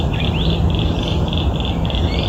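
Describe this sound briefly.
Bush birds calling and chirping.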